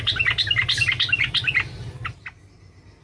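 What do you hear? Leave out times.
Female yellow-vented bulbul calling.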